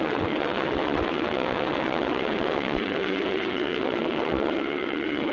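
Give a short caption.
Sport motorcycle engine, the rider's own Yamaha R6, heard through a phone inside the helmet under a loud, steady rush of wind noise. The engine note falls and rises in pitch several times with throttle and gear changes as it rides along.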